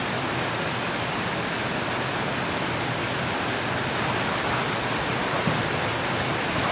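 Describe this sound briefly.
Steady, even hiss of background noise.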